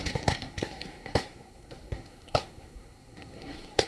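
Scattered faint, sharp pops at irregular intervals: paintball markers firing across the field.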